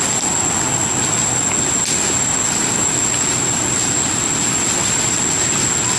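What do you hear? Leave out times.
Steady high-pitched insect drone over a faint hiss.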